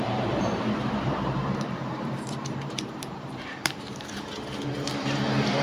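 Clear plastic packaging rustling and small clicks as a massager's adhesive electrode pads and lead wires are handled, over a steady low hum that grows louder near the end.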